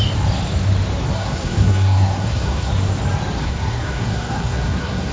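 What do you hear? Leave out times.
Outdoor birdsong ambience.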